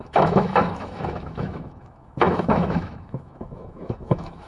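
A wooden-handled pole knocking and scraping against boxes and bags in a dumpster: two loud clattering knocks about two seconds apart, each trailing off, with smaller knocks and rustles between.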